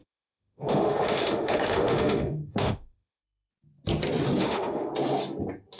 Sound effects > Objects / House appliances
A recording of a wooden, bathroom door being opened and closed in a Flat. Edited in RX11. Recorded using Zoom F3. Rode NTG4. Dual Mono.
bathroom, closing, door, Home, House, opening, sliding, wood